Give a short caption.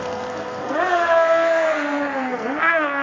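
Drag racing cars' engines idling at the starting line.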